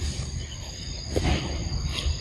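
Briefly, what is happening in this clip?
A macaque eating a ripe mango close by.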